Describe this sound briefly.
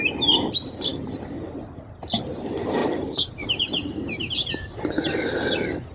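A cast with a spinning rod.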